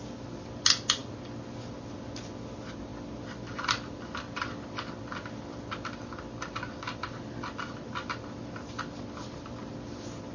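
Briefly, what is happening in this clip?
Small plastic clicks and taps as the parts of a dashboard mount are handled and fitted together.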